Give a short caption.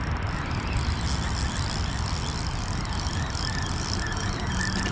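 Steady wind noise rumbling on the microphone, with no distinct events.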